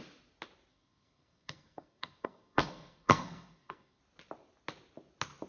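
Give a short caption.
Heeled flamenco shoes striking a wooden floor in sevillana footwork: sharp taps and heavier stamps in an uneven rhythm, each with a brief decay.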